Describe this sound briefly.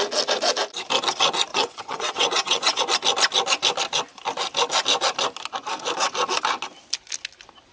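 Saw cutting PVC pipe in several bursts of strokes, the last one a long run of quick, even strokes.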